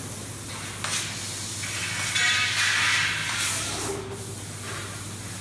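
Laser cutter working a stainless steel sheet: assist gas hissing through the cutting head's nozzle, swelling in several bursts with the longest in the middle, over a steady low machine hum.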